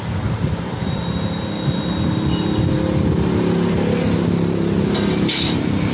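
Steady mechanical rumble and hiss that grows a little louder through the middle, with a brief sharp noise near the end.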